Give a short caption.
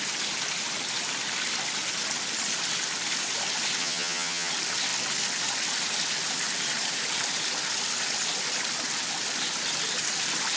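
Water from a small pond waterfall spilling steadily into a koi pond, an even splashing hiss.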